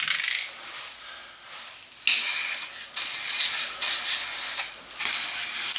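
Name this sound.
spray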